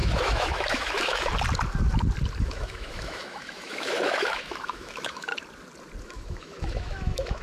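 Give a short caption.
Running water, uneven and noisy.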